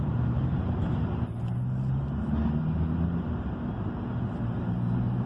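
Freight train of autorack cars rolling past on steel wheels and rails: a steady rumble with a low hum that shifts slightly in pitch.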